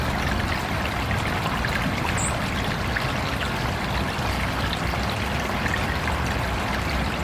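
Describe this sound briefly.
Water of a small artificial backyard stream trickling and pouring steadily, with a few brief high bird chirps now and then.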